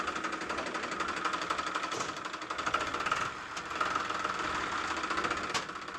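Steady, fast-rattling tractor engine noise that accompanies a small toy tractor pulling a loaded trailer.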